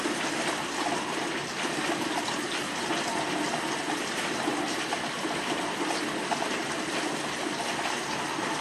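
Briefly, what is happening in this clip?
Steady rain outside a window: an even hiss that does not let up, with no thunderclap.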